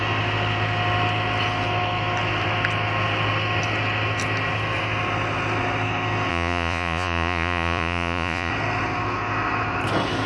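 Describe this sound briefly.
A steady low machine drone with a few constant tones over it, like an engine or motor running without change.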